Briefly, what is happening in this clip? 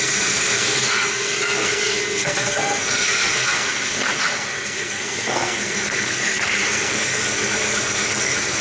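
Band-saw pallet dismantling machine running steadily, its blade cutting through the nails that hold the pallet boards.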